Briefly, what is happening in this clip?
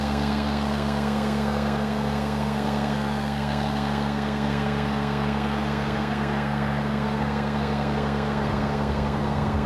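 Diesel engine of a large John Deere four-wheel-drive tractor running steadily as it drives over and packs a silage pile, a constant hum that holds one pitch without revving.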